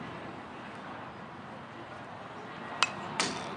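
A pitch meeting a metal baseball bat and the catcher's mitt: two sharp knocks about a third of a second apart, the second louder with a short metallic ring.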